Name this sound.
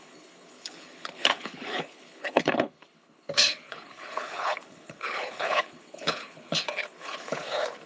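tongs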